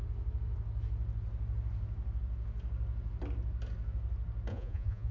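A wooden spatula stirring thick saag in a frying pan, with a few short scrapes and knocks against the pan in the second half, over a steady low rumble.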